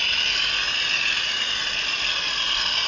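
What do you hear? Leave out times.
Hornby OO gauge Class 50 model locomotive's Howes DCC sound chip playing an English Electric diesel engine sound through its small onboard speaker, steady and tinny, swelling and fading as the train passes.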